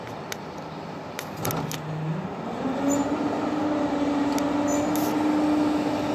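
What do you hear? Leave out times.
Rear-loading garbage truck's engine running at idle.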